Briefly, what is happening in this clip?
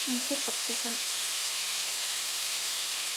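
Steaks searing in hot oil and melting butter in a nonstick frying pan: a steady, high hissing sizzle.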